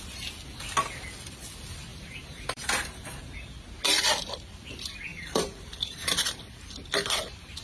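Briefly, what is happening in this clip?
Metal spatula scraping and clanking against a large metal kadai as poha is stirred and tossed.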